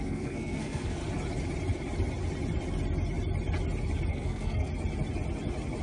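Car engine running at an even low rumble while the car drives along, with no revving.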